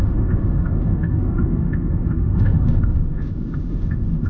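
Steady road and drivetrain rumble inside a 2020 Hyundai Sonata's cabin, with the turn-signal indicator clicking a regular tick-tock, about three clicks a second.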